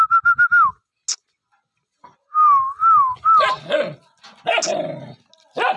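Dog barking in short, harsh yips about three times in the second half. Before them come two stretches of a high, wavering, whistle-like tone, the first with a quick warble.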